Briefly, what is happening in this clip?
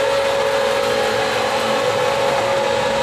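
4.0 Robotics Executive 8 CNC router running, its AC servo-driven gantry traversing on ballscrews and linear rails: a steady whirring whine.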